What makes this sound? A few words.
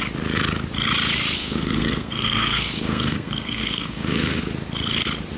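cat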